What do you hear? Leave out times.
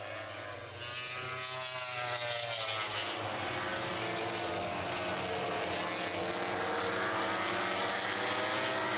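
Aprilia RS-GP MotoGP bike's big-bang V4 engine running hard past the track edge, loud, its revs rising and falling through gear changes.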